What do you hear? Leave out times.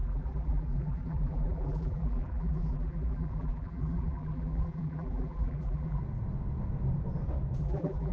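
Class 745 Stadler FLIRT electric train heard from inside the carriage while running at speed.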